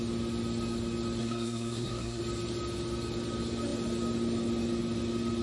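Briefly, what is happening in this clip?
Hydraulic scrap metal baler running: the power unit's motor and pump make a steady hum with two low tones while the baler's ram cylinder moves.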